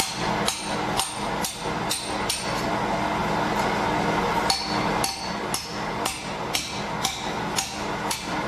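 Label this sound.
hammer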